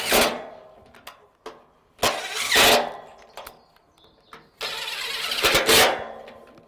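DeWalt XR cordless impact driver run in three bursts, tightening bolts into the aluminium pergola beam and post corner; the third burst is the longest.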